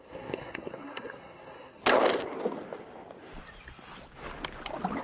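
A single shotgun shot about one and a half seconds in, sharp and the loudest sound, with a short fading tail. Softer rustling and clicks of gun and clothing handling come before and after it.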